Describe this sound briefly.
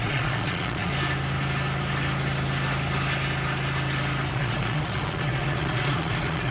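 Piling rig driving a steel pile liner, running steadily with a constant low hum and a continuous fine mechanical rattle.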